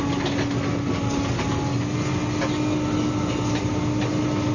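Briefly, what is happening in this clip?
Sumitomo 490 excavator's diesel engine running steadily while it digs, heard from inside the cab as a loud, constant drone holding one pitch.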